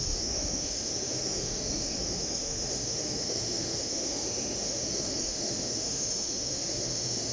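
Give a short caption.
Steady chorus of crickets chirping.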